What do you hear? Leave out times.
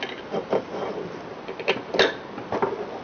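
Light plastic clicks and taps of a small toy grill being handled: its lid opened, a griddle piece lifted out and the lid shut again.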